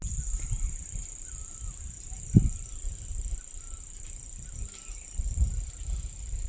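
Forest ambience: a steady high-pitched insect drone with faint short bird calls repeating over it, and low wind rumble on the phone's microphone. A single thump about two seconds in is the loudest sound.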